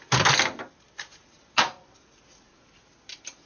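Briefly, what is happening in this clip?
Hand tools being picked up and put down on a steel workbench: about half a dozen separate metal clacks and knocks.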